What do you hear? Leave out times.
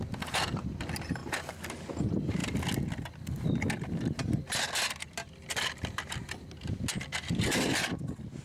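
Metal tools being handled: a steel drill index box opened and its drill bits clicking and rattling under a hand, with scattered clinks and a few louder scraping rustles.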